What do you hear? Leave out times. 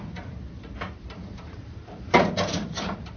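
Stainless steel fuel line being worked by hand through a car's floor tunnel: irregular metallic clicks, knocks and scrapes against the underbody.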